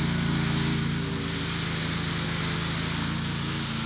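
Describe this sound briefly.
Small gasoline engine of a walk-behind power trowel running steadily while its float pan smooths fresh concrete.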